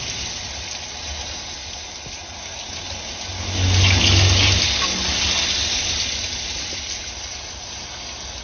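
Water running from a tap and splashing over a hot, just-brazed aluminium AC line to cool the joint: a steady splashing hiss that grows a little louder for about a second around three and a half seconds in.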